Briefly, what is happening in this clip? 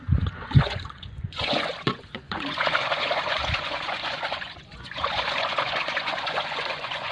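Small fish being washed by hand in a clay pot of water.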